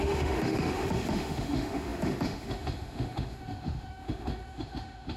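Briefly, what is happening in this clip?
Japanese level-crossing warning bell ringing steadily as an Echizen Railway train passes. The train's rumble builds.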